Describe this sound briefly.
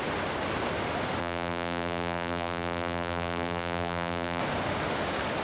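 Ornamental fountain with many arcing jets and a tall central spray, the water splashing into its pool as a steady, unbroken rush.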